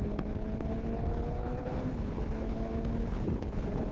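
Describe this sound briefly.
Suzuki GSX-S750's inline-four engine accelerating.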